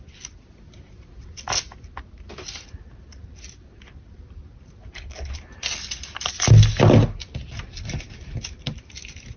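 Handling of a leather badge holder and a metal ball chain being threaded through its loops: faint scattered clicks and rustles. About six seconds in comes a louder burst of rustling with a thump.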